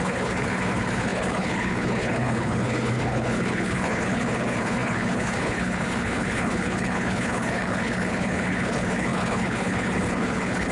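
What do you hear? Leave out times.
Reconditioned four-cylinder diesel engine of a Denyo generator set running steadily after its rebuild, throttled up and running smoothly.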